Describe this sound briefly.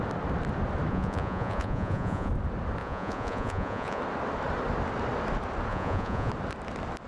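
Gusty hurricane wind buffeting the microphone in a continuous low rumble, with the hiss of car tyres on a wet road.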